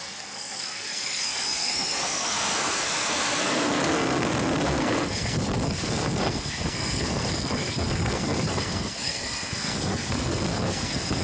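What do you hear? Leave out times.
Jet aircraft engines running on a carrier flight deck.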